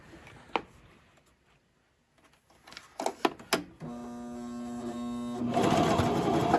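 Three-needle coverstitch machine: a few clicks, then the motor runs steadily for about three seconds, picking up speed and getting louder near the end before it stops. This is a test run after threading the machine from scratch, and it forms no stitches.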